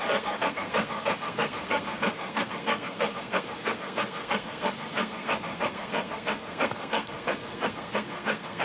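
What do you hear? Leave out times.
A dog panting.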